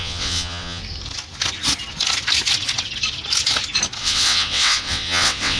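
Irregular run of sharp clicks and crackles from hands working around the washing machine gearbox seal, likely as silicone sealant is applied. The clicks start about a second in and thin out near the end.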